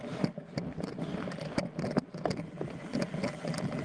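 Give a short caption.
Mountain bike riding down a dirt and rocky singletrack, heard from a camera mounted on the bike: tyres rolling over dirt and stones, with wind rushing on the microphone and frequent knocks and rattles as the bike hits bumps.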